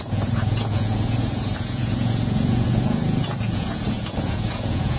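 Chopped vegetables stir-frying in a hot wok: steady sizzling, with the metal ladle knocking and scraping against the wok several times.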